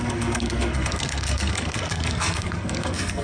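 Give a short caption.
Irregular light clicking and rattling of a small plastic toy as a kitten plays with it, many quick taps close together over a low background rumble.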